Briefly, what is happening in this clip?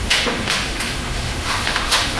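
A string of irregular light clicks and knocks from small wooden kit parts and hardware being handled during assembly.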